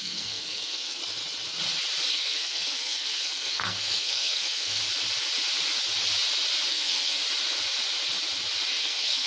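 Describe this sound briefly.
Ginger-garlic paste sizzling in hot oil with cumin seeds and curry leaves in a nonstick pan.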